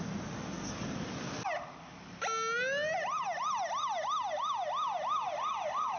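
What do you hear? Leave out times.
London Fire Brigade pump ladder's siren, over street traffic noise.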